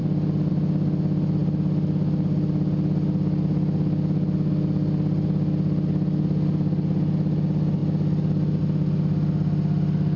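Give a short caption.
De Havilland Beaver's nine-cylinder radial engine and propeller droning steadily at cruise power, heard from inside the cockpit.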